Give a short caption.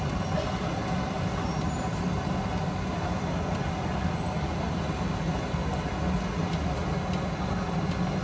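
Steady low roar of the noodle cart's gas burner under a big pot of boiling water.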